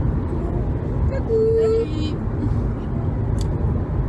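Steady road and engine noise inside a moving car's cabin at motorway speed. About one and a half seconds in, a short held vocal note sounds for about half a second.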